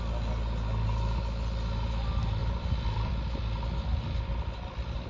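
Farmtrac 45 tractor's three-cylinder diesel engine running steadily under load as it pulls a loaded trolley over soft dirt. The low engine note grows uneven near the end.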